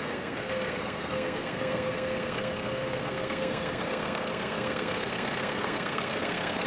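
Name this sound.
tractor engine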